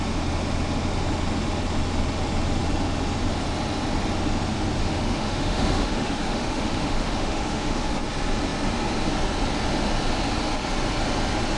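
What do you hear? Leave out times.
Audi S5 sedan driving along a road: a steady low engine hum over tyre and road noise.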